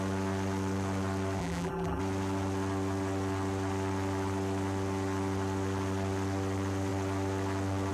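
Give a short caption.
Airboat's engine and large rear propeller running under way.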